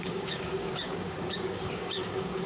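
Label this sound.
songbird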